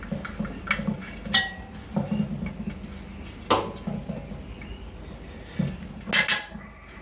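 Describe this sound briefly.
A spoke spanner clicking and clinking on the old spoke nipples of a Yamaha TDR250's front wheel as they are cracked loose one after another.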